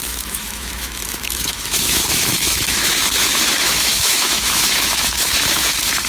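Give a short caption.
Bubble-wrap packing crinkling and crackling as hands pick at it and pull it open.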